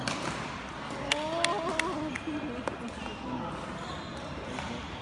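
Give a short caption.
Badminton rackets striking a shuttlecock during a doubles rally: sharp cracks at irregular intervals, heard over steady background chatter in a large hall.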